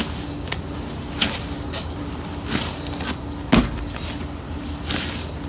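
Hands kneading pandesal bread dough on a table: soft, irregular squishing and pressing strokes, with one sharp thud about three and a half seconds in.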